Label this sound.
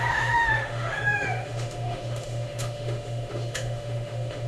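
rooster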